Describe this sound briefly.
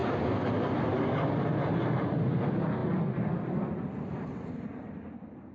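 Jet fighters in formation passing low overhead.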